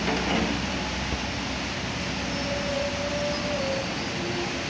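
Long-reach hydraulic excavator running steadily as it swings its boom to load dredged canal spoil into a dump truck.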